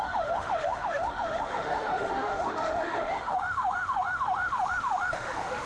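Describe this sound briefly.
Emergency vehicle siren on a fast yelp.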